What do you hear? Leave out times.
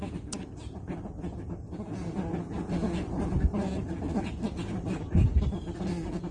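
A flock of white ibises feeding on a concrete driveway.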